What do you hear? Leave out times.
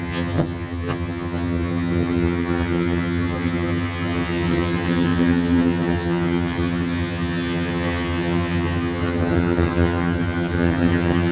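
Automatic tunnel car wash running: motors hum steadily under the rush of spinning brushes and spraying water.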